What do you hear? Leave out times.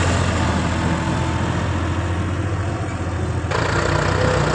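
Farm tractor engine running under load as it pulls a heavily loaded trolley away, fading.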